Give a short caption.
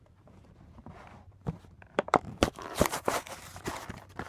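Clear plastic blister pack of a diecast toy car being handled and pried open.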